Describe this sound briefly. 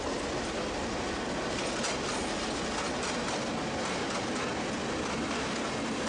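Two EMD G12 two-stroke diesel locomotives running slowly past with a steady engine rumble, their wheels clicking over the rail joints.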